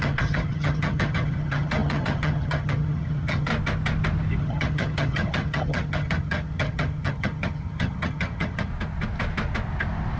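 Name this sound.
wok spatula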